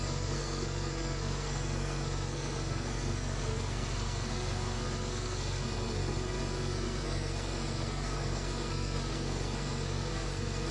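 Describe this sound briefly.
Wheel loader's diesel engine idling steadily, heard from inside the cab.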